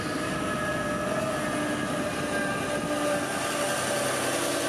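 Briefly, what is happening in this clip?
Holmer T4-30 self-propelled sugar beet harvester running with a steady, loud machine drone.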